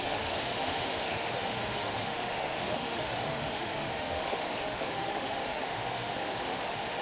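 Thunderstorm rain falling steadily, an even hiss with no breaks.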